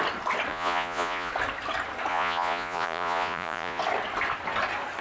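Several dogs moving about close by on a concrete floor: a steady run of small irregular clicks and ticks, with no barking.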